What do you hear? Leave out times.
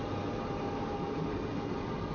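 Rotary carpet-extraction machine running steadily as it cleans carpet: a constant whining hum from the spinning head and the vacuum pulling through the hose.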